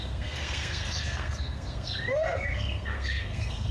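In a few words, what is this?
macaque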